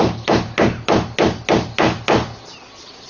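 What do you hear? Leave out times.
Hammer driving nails into the planks of a wooden boat hull.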